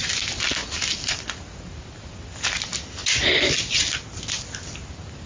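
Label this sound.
plastic bag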